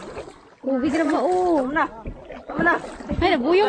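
Several voices chattering and calling out in a small paddled boat, with the water sound of the paddle underneath; the voices start loudly about a second in and dominate.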